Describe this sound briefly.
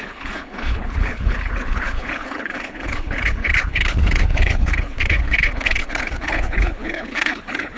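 Northern gannets calling close up: harsh, rapid rattling calls from several birds at once, overlapping and continuous. Bursts of low rumbling noise come and go several times.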